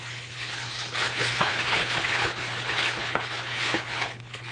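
Tissue paper rustling and crinkling as it is handled and stuffed into a paper gift bag, with many small irregular crackles. A steady low hum runs underneath.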